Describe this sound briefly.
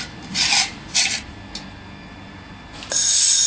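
Handheld fiber laser welder on a metal tube: a few short bursts as it tacks.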